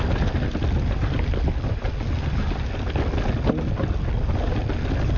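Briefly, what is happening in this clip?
Wind buffeting the microphone with scattered rattling clicks from a mountain bike riding a rough trail.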